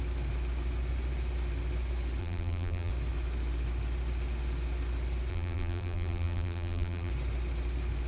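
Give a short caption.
Toyota 5-valve 4A-G four-cylinder engine idling steadily at operating temperature.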